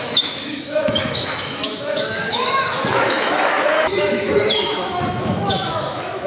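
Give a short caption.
Live basketball game sound in a gym: a ball bouncing on a hardwood court, with shouting from players and spectators. Everything echoes through the hall.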